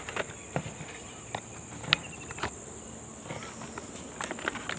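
A steady, high-pitched drone of insects, with scattered snaps and rustles of twigs and dry brush underfoot as someone moves through undergrowth. The sharpest snap comes about two seconds in, and the rustling thickens in the second half.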